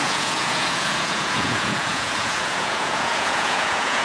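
Road traffic: cars driving past with steady tyre and engine noise, one passing close near the end.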